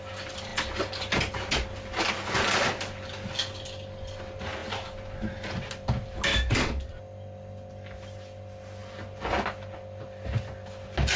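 Packing and rummaging noises: clothes and a backpack being handled and stuffed, giving irregular rustles and knocks. The sharpest knocks come about six and a half seconds in and near the end. A steady low hum runs underneath.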